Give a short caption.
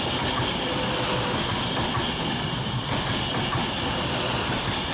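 Class 390 Pendolino electric train passing the platform: a steady rumble and rush of the carriages, with wheels clicking over rail joints.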